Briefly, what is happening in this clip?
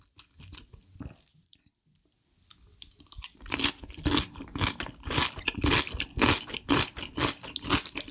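Close-miked eating of spicy black bean instant noodles.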